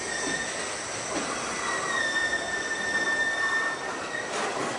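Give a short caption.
Empty freight flatcars rolling past close by, a steady rumble of steel wheels on rail with a high-pitched squeal from the wheels that fades in and out.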